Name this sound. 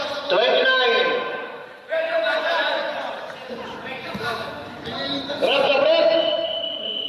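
voices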